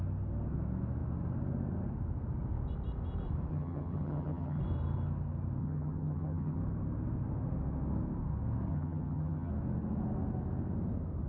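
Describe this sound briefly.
Motorcycle engine running on the move at road speed, picked up by a camera mounted on the bike.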